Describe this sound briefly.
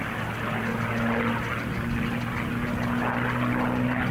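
P-51D Mustang's Packard-built Merlin V12 engine as the fighter makes a fast pass.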